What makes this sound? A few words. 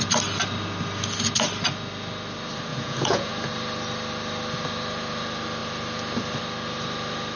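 cutting board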